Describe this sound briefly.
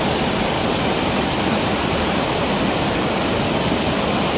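Water pouring over a weir and churning in the turbulent pool below: a steady rushing sound.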